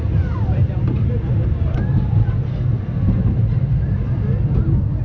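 Pinfari steel roller coaster train rolling along its track toward the station, a steady low rumble with wind buffeting the microphone. Riders' voices call out over it.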